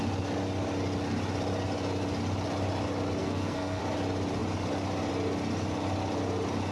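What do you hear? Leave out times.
Stationary diesel engine running at a steady speed and driving a compost and grass chopper, a constant, even hum with no changes in speed.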